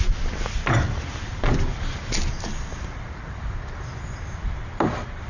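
Footsteps on wood-chip mulch: three sharp steps a little under a second apart, then one more sharp knock about four and a half seconds in, over a low rumble.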